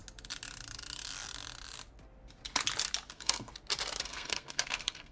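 Clear plastic wrapper film being peeled and pulled off a plastic toy capsule: a steady tearing hiss for about two seconds, then loose crinkling and crackling of the film.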